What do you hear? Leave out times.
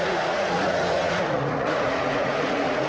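Motorcycle engine held at steady high revs while riding round the vertical wooden wall of a wall-of-death drum, loud throughout.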